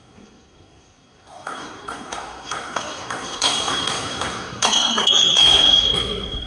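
Table tennis rally: the celluloid-type ball clicking off bats and table in quick alternation, about three hits a second, growing louder. A steady high ringing tone joins for the last two seconds.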